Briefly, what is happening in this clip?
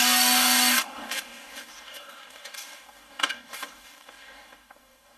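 Power drill turning a left-handed bit into a broken steel timing-cover bolt.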